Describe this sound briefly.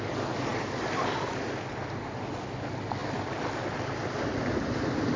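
Sea waves washing onto the shore.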